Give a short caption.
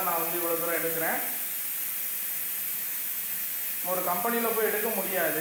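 A man talking in four stretches, probably in Tamil, which the recogniser did not write down. A steady faint hiss fills the pauses between stretches.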